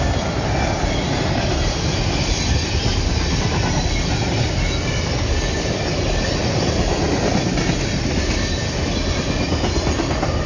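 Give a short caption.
Tank cars of a freight oil train rolling past at speed: a steady rumble and clatter of steel wheels on the rails, with a faint high wheel squeal.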